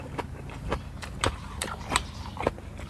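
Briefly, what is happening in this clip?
A person chewing raw beef liver close to the microphone.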